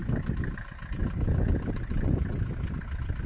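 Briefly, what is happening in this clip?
1986 Mercedes-Benz 190's OM601 four-cylinder diesel engine idling, a low steady rumble that grows louder and softer at times.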